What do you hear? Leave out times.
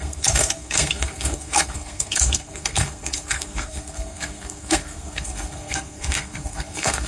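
Small, scattered clicks and taps of a hand screwdriver turning screws out of a Wltoys A959 RC buggy's plastic suspension arm and steering hub, with the plastic parts rattling as they are handled.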